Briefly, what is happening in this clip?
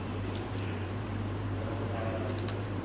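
Steady low hum of room air conditioning, with a few faint, scattered clicks of a knife cutting a frozen fish tail on a plastic cutting board.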